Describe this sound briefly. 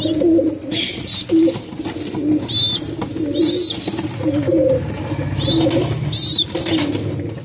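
Domestic pigeons cooing over and over, low repeated notes, with scattered light taps of beaks pecking at seed grain. Short high chirps from other birds come in now and then.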